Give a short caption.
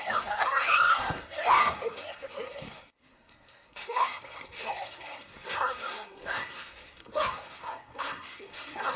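Young girls shouting, squealing and laughing as they bounce on a trampoline.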